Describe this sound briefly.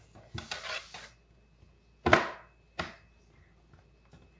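Wooden rolling pin rolling out dough on a countertop: irregular knocks and short thuds as the pin is pushed, lifted and set down.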